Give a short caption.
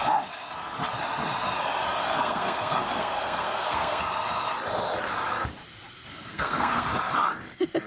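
Vacuum cleaner suction rushing through its hose nozzle, a loud steady hiss that changes as a dog bites and mouths the nozzle.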